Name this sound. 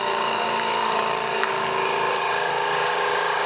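vacuum sealer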